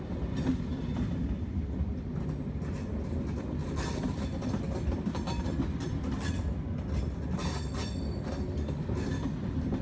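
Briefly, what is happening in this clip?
SNCF Intercités Corail passenger coaches rolling past, their wheels clicking repeatedly over rail joints.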